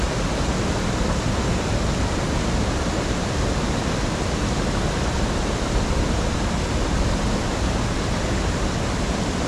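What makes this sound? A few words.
stream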